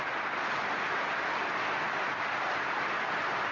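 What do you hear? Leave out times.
Audience applauding, a steady, loud clapping.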